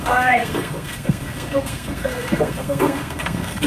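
A quiet classroom with a brief high-pitched child's voice near the start, then faint scattered voices and small knocks from students at their desks.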